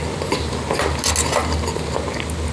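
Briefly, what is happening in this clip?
Close-miked eating of spicy meatballs with rice: wet chewing and lip smacking with many irregular sharp clicks, and fingers working food on a metal tray.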